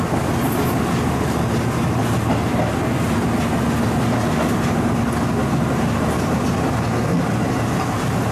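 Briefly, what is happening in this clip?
Electric train of the Tobu Sano Line running on the rails, heard from inside the front of the train: a steady rumble of wheels on track under a low motor hum.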